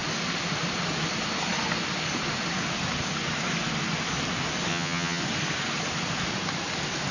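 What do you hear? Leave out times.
Open wood fire burning under meat cooking on a flat stone.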